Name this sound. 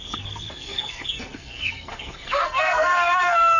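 chicken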